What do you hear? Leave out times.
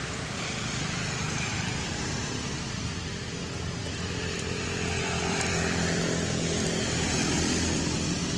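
A motor vehicle engine running steadily nearby: a continuous low hum that swells and eases.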